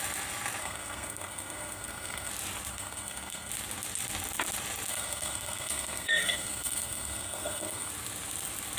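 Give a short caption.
Keema-stuffed paratha frying in ghee on a tawa over a low flame.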